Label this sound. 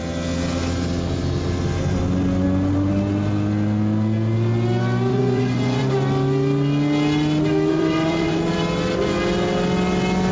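car engine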